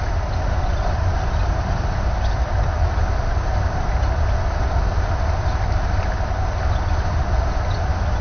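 Steady low drone of a Thor Vegas motorhome's engine, tyres and wind at highway speed, heard inside the cab.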